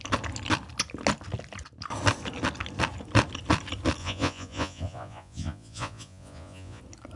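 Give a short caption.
Close-miked eating of maesaengi oyster kalguksu and kimchi: wet chewing and crunching with clicks and scrapes.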